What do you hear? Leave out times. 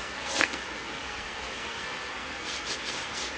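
Cardboard phone box being handled.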